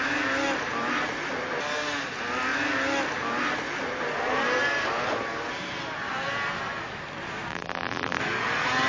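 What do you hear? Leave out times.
Racing snowmobile engines revving up and down over and over as the sleds run the course, several pitches rising and falling at once.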